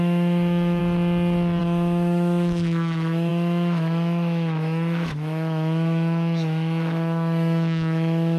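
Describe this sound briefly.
Craftsman corded electric string trimmer running with a steady whine.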